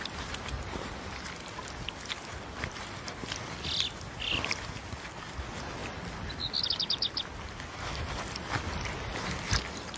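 Outdoor ambience of soft rustling and small scratches as a bearded vulture bathes in loose red soil. Brief high bird chirps come about three and a half and four and a half seconds in, and a quick high trill about six and a half seconds in.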